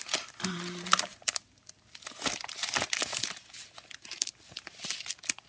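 Clear plastic sleeves and small zip bags of glitter crinkling as they are handled, in faint, irregular crackles and clicks.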